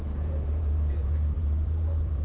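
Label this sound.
train engine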